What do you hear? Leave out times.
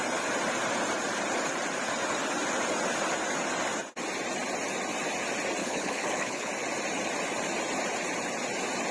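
Forest stream water rushing over rocks.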